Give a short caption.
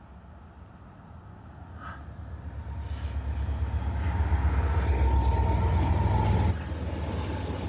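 BNSF manifest freight train approaching and passing, led by its diesel locomotives.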